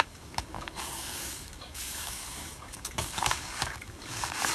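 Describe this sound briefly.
Glossy paper magazine pages being turned and handled by hand: faint rustles and swishes of paper, with small sharp clicks and taps at irregular moments.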